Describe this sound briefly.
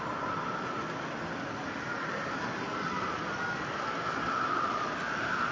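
Model trains running on the layout's track.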